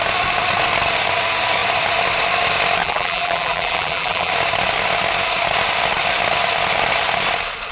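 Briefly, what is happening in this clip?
Parrot Jumping Sumo robot's electric wheel motors and wheels running as it drives over the road surface, a steady mechanical whir and rolling noise.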